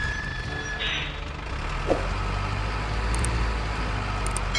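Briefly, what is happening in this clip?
RC dump truck engine sound running steadily as a low diesel-truck rumble, with a few short horn toots.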